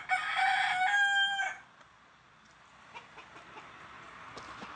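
A rooster crowing once, a single call of under two seconds that ends on a held note.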